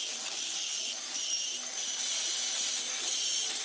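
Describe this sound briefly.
A cordless power tool spinning an abrasive disc against a truck's rusty front wheel hub face, grinding the rust off before a new brake rotor is fitted.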